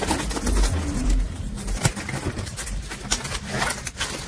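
Blue nitrile gloves rustling and stretching as they are pulled onto the hands, with a few light clicks and taps.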